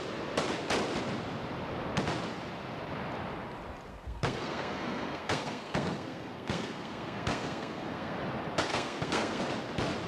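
Festival arquebuses firing blank gunpowder charges in a mock battle: about a dozen sharp shots at uneven intervals, some close together, over a steady background of noise.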